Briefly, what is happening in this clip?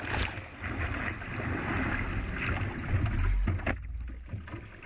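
Water rushing and splashing right against a surfboard-mounted action camera as it rides a wave, with heavy wind buffeting on the microphone.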